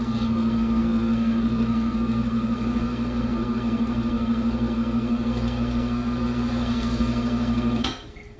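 Espresso machine pump running with a steady hum while a shot is pulled. It cuts off suddenly about seven and a half seconds in.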